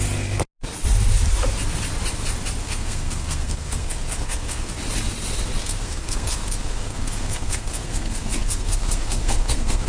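Stiff paintbrush dry brushing a 3D-printed model, its bristles scratching back and forth at about four strokes a second. About a second in there is one loud low thump.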